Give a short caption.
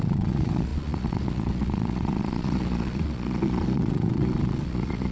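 Black-and-white tuxedo cat purring, faint and low.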